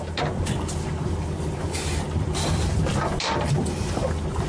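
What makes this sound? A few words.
boat motor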